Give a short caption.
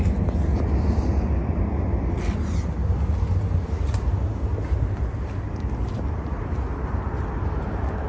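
Steady low outdoor rumble with a light hiss, and a few faint taps of footsteps on concrete as someone walks between parked cars.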